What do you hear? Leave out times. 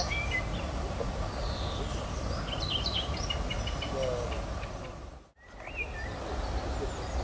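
Small songbirds chirping and trilling in quick, varied phrases over a low steady rumble, with a faint steady hum.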